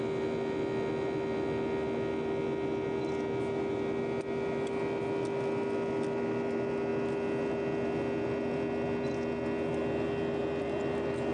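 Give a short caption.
Inside the cabin of a Boeing 737 climbing after takeoff: the steady roar of its jet engines and airflow, with a hum of several tones that slowly rise in pitch.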